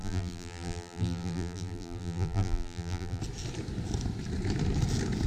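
Skateboard wheels rolling on a skatepark ramp and berm: a steady low rumble with scattered clicks and knocks, getting louder toward the end.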